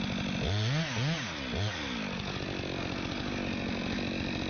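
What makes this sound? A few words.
chainsaw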